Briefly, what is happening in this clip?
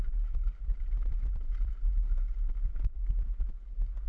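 Wind buffeting a helmet-mounted camera microphone during a fast downhill mountain-bike descent, over a constant clatter of the bike's tyres, chain and frame on a rough dirt trail.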